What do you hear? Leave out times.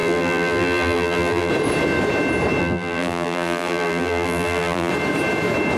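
Freight cars rolling over a level crossing, wheels clattering on the rails, while the crossing's warning bell rings steadily.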